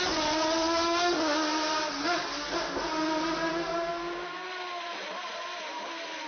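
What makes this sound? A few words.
race car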